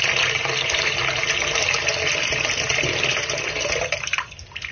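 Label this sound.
water tap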